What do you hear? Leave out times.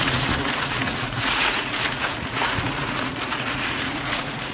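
A large colony of giant honey bees buzzing around its cut-open comb: a dense, steady hum with a crackly rustle over it.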